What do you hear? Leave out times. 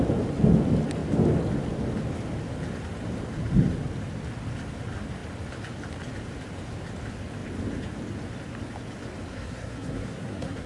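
Thunder in a heavy rainstorm.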